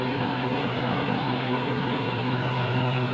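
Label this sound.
diesel locomotive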